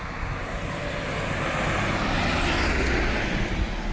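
Street traffic noise: a steady rumble and tyre hiss that swells to a peak about three seconds in as a vehicle goes by, then eases a little.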